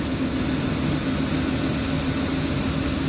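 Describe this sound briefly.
Steady engine hum and tyre noise from inside a vehicle driving along a smooth, freshly asphalted road, with three sharp knocks spread through it.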